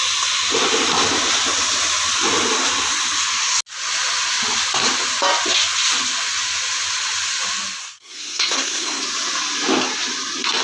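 Cut okra sizzling in hot oil over fried onions and tomatoes in a pot, with a metal spoon scraping and stirring through it in the second half. The sizzle cuts out abruptly twice.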